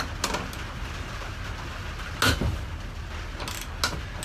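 Scattered metal clicks and clinks of a socket wrench and spanner being fitted to a motorcycle's rear shock mounting bolt, with one loud sharp metallic clack near the middle and a few lighter clicks near the end.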